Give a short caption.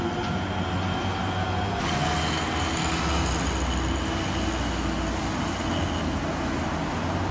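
Street traffic as an articulated Mercedes-Benz O405 GTZ trolleybus drives past.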